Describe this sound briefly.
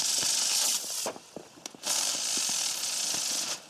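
Small jumping ground firework spraying sparks.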